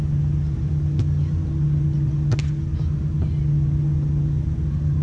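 A volleyball being struck during a rally: a sharp slap about a second in, then two more in quick succession about halfway through. Under them runs a steady low hum and rumble.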